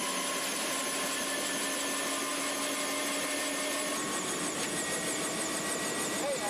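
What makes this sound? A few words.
helicopter engine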